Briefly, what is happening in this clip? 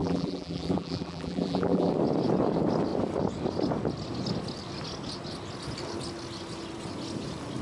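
Wind buffeting the microphone of a camera riding on a moving bicycle, mixed with road and tyre noise and a few small rattles from the bike.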